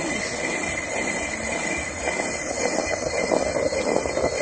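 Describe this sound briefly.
Two-piece stone hand mill (quern) grinding rice into flour: the heavy upper millstone turned by hand on the lower stone, making a steady grinding rumble.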